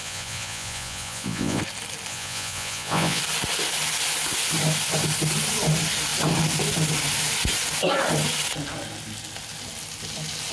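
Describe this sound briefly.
Hot oil sizzling in an iron kadai as spices and chopped vegetables fry, with a spatula scraping and now and then knocking against the pan.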